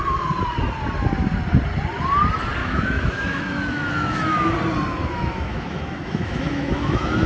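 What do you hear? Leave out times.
Fire engines leaving on a call. First come a few short horn blasts and the noise of a truck passing close.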